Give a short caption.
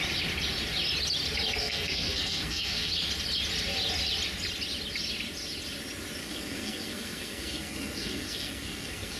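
Many small birds chirping and twittering throughout, over a steady low rumble.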